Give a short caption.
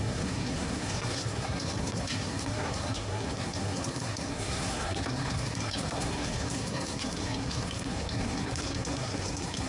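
Egg-coated potato patties shallow-frying in hot oil, a steady crackling sizzle. A handful of sharp clicks from the perforated metal spatula on the pan as the patties are turned over.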